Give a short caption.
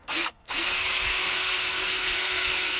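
Cordless drill driving a 2.5-inch screw through a deck board into a wooden post.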